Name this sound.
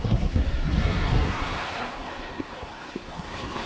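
wind, skis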